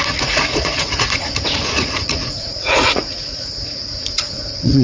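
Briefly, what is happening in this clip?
Steady high insect chirring throughout.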